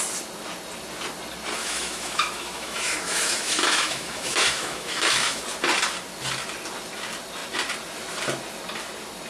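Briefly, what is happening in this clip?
Close-miked eating sounds: chewing and wet mouth smacks, with occasional light clicks of chopsticks and dishes.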